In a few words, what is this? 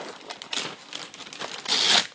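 wrapping paper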